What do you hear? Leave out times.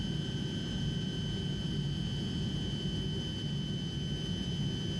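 Cabin noise of a Tupolev Tu-154M on approach, heard from a window seat beside its rear-mounted Soloviev D-30KU-154 turbofans.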